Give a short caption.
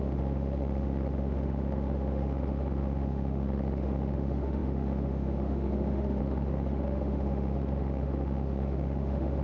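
Van's RV-6 light aircraft's piston engine and propeller droning steadily in flight, heard inside the cockpit.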